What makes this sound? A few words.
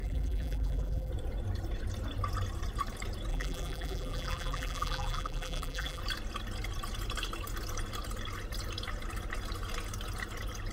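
water tap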